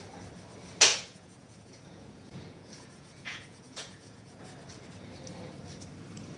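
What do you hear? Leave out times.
Colored pencil strokes scratching softly on paper while shading.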